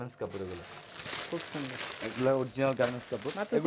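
Clear plastic garment packaging crinkling and rustling as a panjabi is handled and taken out of its bag, a dense crackly rustle lasting about two seconds from about half a second in.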